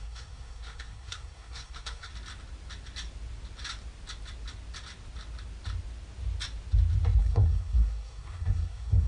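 Light, irregular plastic clicks of a 3x3 speed cube being handled and turned in the hands. A few dull thumps follow about six and a half to nine seconds in.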